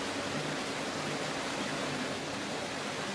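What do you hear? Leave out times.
Steady rushing noise of water running through a muddy excavation, under the low, steady hum of a Menzi Muck walking excavator's diesel engine.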